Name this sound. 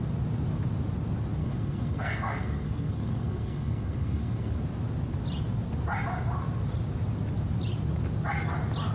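dog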